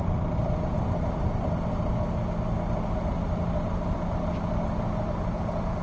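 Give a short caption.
Wind and road noise buffeting a camera on a car's hood as the car drives along, easing off as it slows into stopped traffic.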